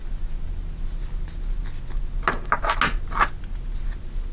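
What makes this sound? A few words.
alcohol swab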